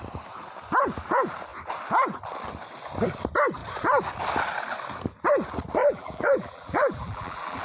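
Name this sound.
dog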